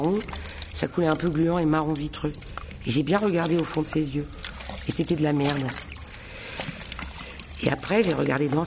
La Friche - Spatioport - L'homme de merde - Florence Kutten
Texte de Christophe Tarkos